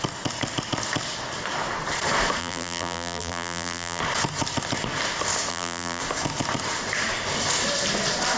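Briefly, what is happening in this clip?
Airsoft gunfire in a large indoor hall: rapid runs of sharp snaps from BB guns firing, with BBs striking wooden and fabric barricades, over a steady hiss.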